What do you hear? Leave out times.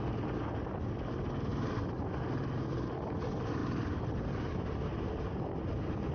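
Royal Enfield Classic 350's single-cylinder engine running steadily while riding at cruising speed, heard from a handlebar-mounted camera, with a steady rush of wind and road noise over it.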